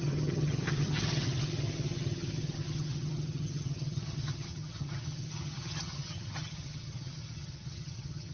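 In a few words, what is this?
motorcycle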